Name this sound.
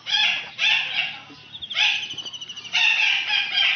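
parakeet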